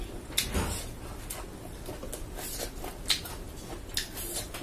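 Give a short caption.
A person eating with their fingers from a steel plate: fingers squelching through soft boiled food, and chewing and mouth smacks. These come as scattered short wet clicks.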